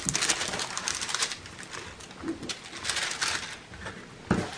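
Plastic protective film on a diamond painting canvas rustling and crinkling as the canvas is handled and smoothed flat by hand, with a soft thump near the end.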